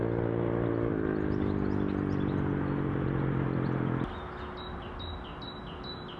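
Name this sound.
engine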